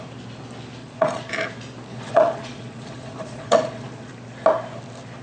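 Kitchen knife knocking down onto a plastic cutting board five times, about a second apart, as it cuts through tender slow-cooked chicken breasts that are falling apart.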